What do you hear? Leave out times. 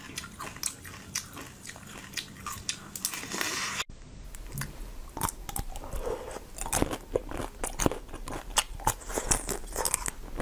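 Close-up crunching of ice with basil seeds frozen in it, being bitten off and chewed in repeated crisp cracks.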